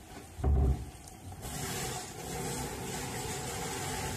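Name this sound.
water tap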